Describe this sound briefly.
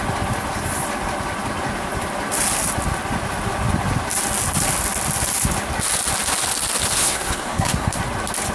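Clothes and their packaging being handled, rustling in several short bursts.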